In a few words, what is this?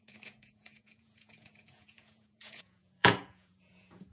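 bottle handling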